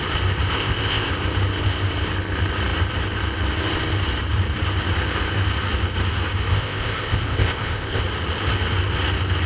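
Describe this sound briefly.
Motorcycle engine running at a steady cruise on the open road, under heavy wind noise on the microphone.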